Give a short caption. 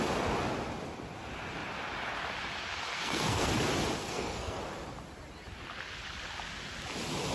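Small sea waves washing onto the shore.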